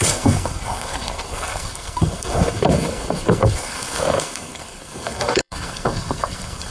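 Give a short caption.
Irregular knocks and rustling of handling aboard a small fishing boat.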